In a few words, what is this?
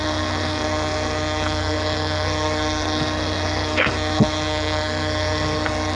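mains hum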